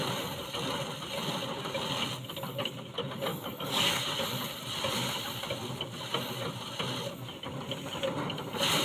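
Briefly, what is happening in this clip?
Rice drum thresher running with a steady mechanical clatter as sheaves of rice are held against its spinning drum to strip the grain.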